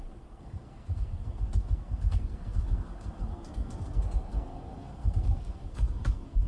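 Typing on a computer keyboard: an irregular run of keystroke clicks with dull thumps.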